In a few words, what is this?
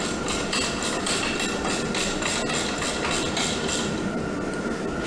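hand tool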